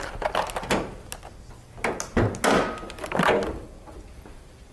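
Hood of a 1986 AMC Eagle being popped open: light clicks and handling noises in the first second, a sharp thunk of the hood latch letting go about two and a half seconds in, then a softer noise as the hood is raised.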